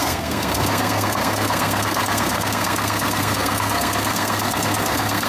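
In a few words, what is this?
diesel engine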